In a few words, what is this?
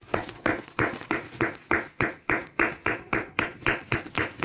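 clapping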